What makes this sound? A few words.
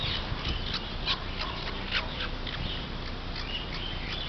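parrot chick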